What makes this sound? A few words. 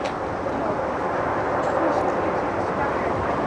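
ambience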